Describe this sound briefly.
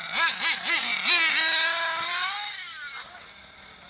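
HPI Trophy Truggy nitro engine blipped several times, each rev swooping quickly up and back down.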